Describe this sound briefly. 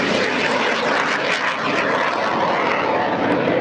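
IAR 99 Soim jet trainer's Viper turbojet passing low at high power and pulling up into a climbing turn.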